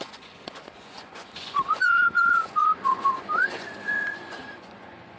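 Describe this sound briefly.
A person whistling a tune in short phrases, the notes sliding up and down.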